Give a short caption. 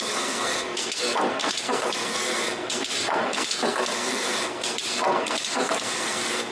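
Automatic syringe labeling machine running: conveyor and label applicators making a busy mechanical clatter.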